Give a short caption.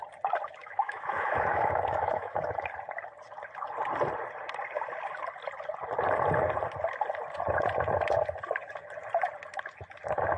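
Muffled underwater sound heard through a camera's dive case: water sloshing and gurgling around the housing.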